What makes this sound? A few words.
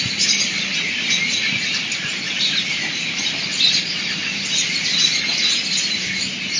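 birds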